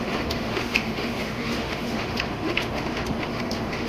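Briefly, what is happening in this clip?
Close-up chewing and biting of braised pork hock and fresh cucumber slices, with many small crunches and mouth clicks scattered throughout.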